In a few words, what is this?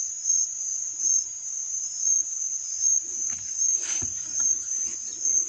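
insects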